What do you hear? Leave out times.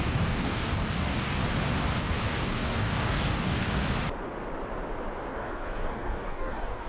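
Steady rushing of a fast mountain creek, with wind buffeting the microphone as a low, uneven rumble.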